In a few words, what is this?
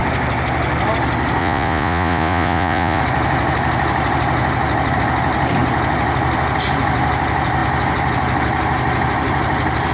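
truck engine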